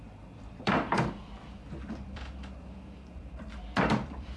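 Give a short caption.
Plastic water bottle being flipped and landing on a table with sharp knocks.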